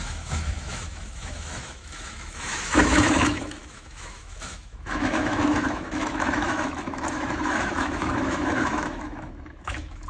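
Clams being washed by hand in a plastic basin of water: water sloshing and splashing, with a louder splash about three seconds in and a steadier stretch of swishing after it.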